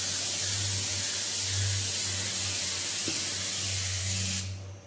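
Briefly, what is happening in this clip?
Airbrush spraying ceramic coating onto a car's honeycomb grille.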